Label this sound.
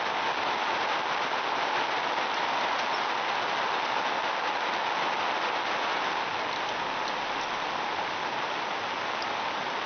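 rain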